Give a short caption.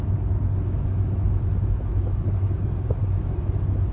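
Steady road and engine noise inside a car's cabin while driving at highway speed, a constant low hum.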